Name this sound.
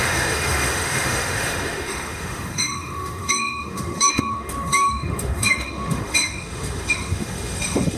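freight train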